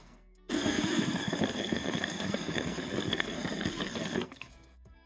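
Water chugging and bubbling through a Mothership Glass Exosphere rig as air is drawn through it on a dry pull. It is a rough, steady gurgle that starts about half a second in and stops sharply nearly four seconds later.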